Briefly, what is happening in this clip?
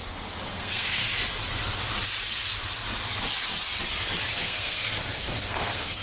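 Steam locomotive No. 29 approaching slowly.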